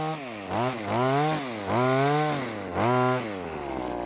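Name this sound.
chainsaw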